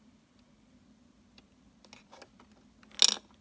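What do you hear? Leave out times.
Small plastic miniature kitchen toy pieces clicking and clacking as they are handled.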